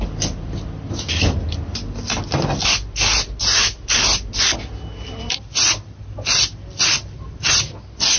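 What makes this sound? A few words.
spray can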